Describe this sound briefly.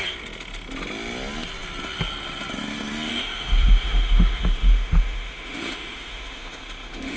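KTM 125 SX two-stroke motocross bike engine revving up and falling back over and over as it is ridden, with several sharp low thumps.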